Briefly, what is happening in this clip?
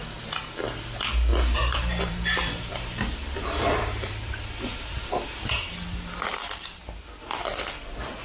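Raw broccoli florets being bitten off and chewed close to the microphone.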